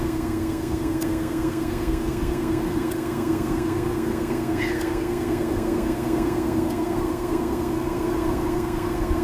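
Steady low drone of a tug's diesel engine pushing a barge along the river, a constant hum over a rumble. A short bird call cuts through about four and a half seconds in.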